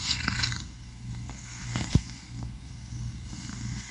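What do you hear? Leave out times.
Domestic cat purring faintly and steadily.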